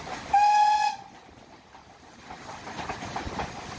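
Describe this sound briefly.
A passenger coach running along the track, heard from an open window: steady wheel and rail rumble with a clickety-clack over the rail joints.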